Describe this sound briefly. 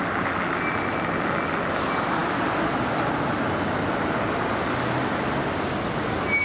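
Steady city street traffic noise, a continuous wash of passing vehicles, with a few brief faint high-pitched tones over it.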